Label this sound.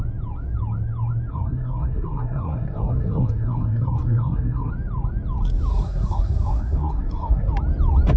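siren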